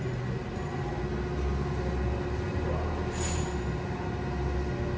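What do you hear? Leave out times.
Rapid 300 plastics granulator running empty on a test run: a steady motor and rotor drone with a low rumble and an even hum.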